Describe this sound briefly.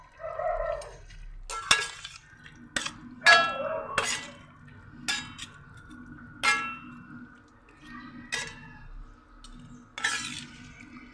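Metal spoon clinking and scraping against a stainless steel cooking pot while pork in sauce is stirred.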